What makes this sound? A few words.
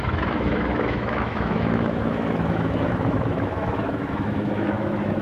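helicopter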